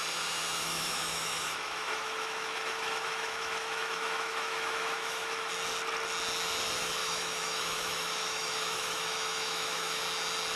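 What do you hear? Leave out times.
Electric angle grinder with an abrasive disc running steadily at full speed, a constant whine over a dense hiss, as a twist drill bit is held against the disc to grind its point.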